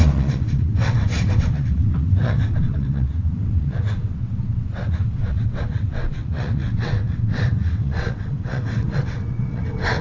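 A person panting, with quick breaths in and out at an uneven pace, over a low steady drone.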